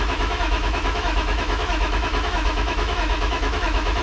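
BMW E36 sedan's engine cranking steadily on the starter motor without firing. It is a crank-no-start with the fuel pump heard running, which the owner suspects is a fuel problem.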